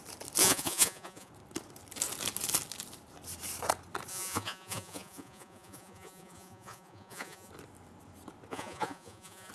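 Cardboard and paper packaging of a small product box being handled and opened: rustling, scraping and tearing. It is loudest in the first three seconds and quieter after about five seconds.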